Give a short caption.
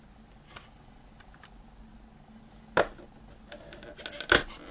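Plastic CD jewel case being handled and opened: a series of sharp clicks and snaps, with a brief sliding swish among them. Later comes a softer rustling of the paper booklet being handled.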